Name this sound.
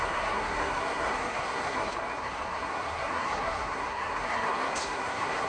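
train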